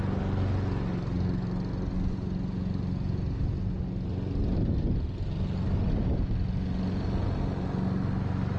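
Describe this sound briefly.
Hayter Pro 41 petrol walk-behind lawn mower running steadily while cutting grass, its engine note holding with small shifts in pitch.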